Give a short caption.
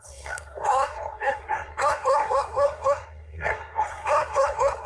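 A feral dog pack barking at an intruding dog in fast, continuous volleys, typical territorial barking.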